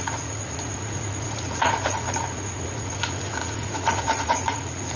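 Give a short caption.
Serrated knife sawing through fried pooris on a cutting board.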